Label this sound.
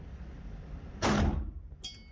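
pistol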